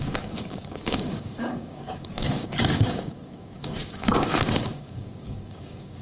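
Trading cards and plastic card holders being handled on a table: a string of short rustles, scrapes and clicks, the sharpest about four seconds in.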